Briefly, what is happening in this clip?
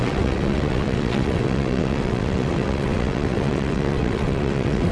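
Empty covered hopper cars of a freight train rolling past: a steady rumble of steel wheels on rail, with a few faint clicks scattered through it.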